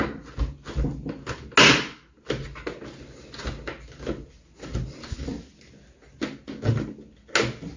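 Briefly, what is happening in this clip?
A car's plastic instrument cluster being pressed and snapped into its plastic surround: a string of plastic knocks and clicks with quieter rubbing and tapping.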